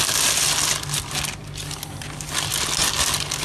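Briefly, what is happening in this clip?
Clear plastic bags crinkling as bagged plastic shaker bottles are handled and lifted from a cardboard box, with scattered sharp knocks as they are set down.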